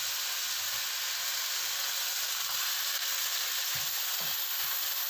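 Fish and red bell pepper strips sizzling steadily in hot oil in a non-stick wok, stirred with a wooden spatula, with a few light knocks of the spatula against the pan.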